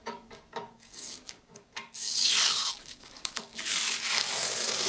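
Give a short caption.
Hand work on cast-iron machine parts: scattered metal clinks and knocks as parts and tools are handled.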